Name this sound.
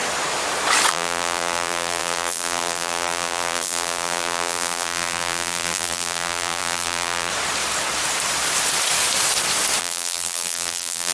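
water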